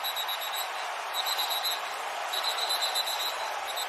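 Steady stadium crowd noise, with officials' whistles blowing several short trilled blasts to whistle the play dead over a fumble pile-up.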